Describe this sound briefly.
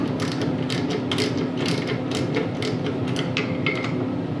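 Hand socket ratchet clicking in short runs as the starter mounting bolts on a Tecumseh snowblower engine are worked loose, with a few sharper knocks of metal tool on metal.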